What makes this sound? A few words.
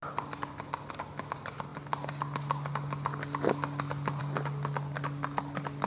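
horse hooves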